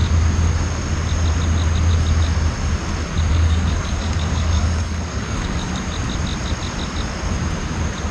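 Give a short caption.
Insects calling in the forest.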